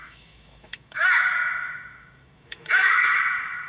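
Ultra Replica Beta Capsule toy's speaker playing short recorded Ultraman shouts, one per short press of its A button. A small button click comes about a second in and another near three seconds, each followed by a shout of about a second that fades out. The fading end of a previous shout is heard at the start.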